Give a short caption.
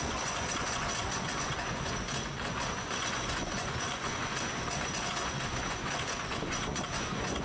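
Knoebels Twister wooden roller coaster train rattling and rumbling along its wooden track through the timber structure.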